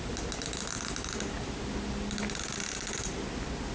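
The bezel of a Scurfa Diver One dive watch being turned by hand: two runs of rapid fine clicks, each about a second long, as the bezel ratchets round with a smooth, exact action.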